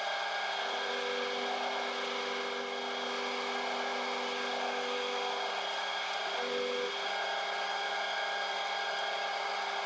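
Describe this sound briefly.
Cincinnati milling machine running steadily, its angled cutter milling a tooth of a ratchet wheel under flood coolant.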